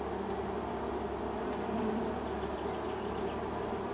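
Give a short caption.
Honey bees buzzing at a hive entrance: the steady hum of many bees.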